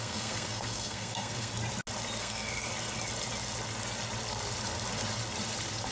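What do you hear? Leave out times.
Pork frying in hot oil in a skillet, sizzling steadily as it is stirred with a wooden spoon.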